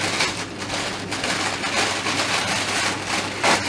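Tissue paper rustling and crinkling in irregular bursts as a wrapped package is handled and unwrapped.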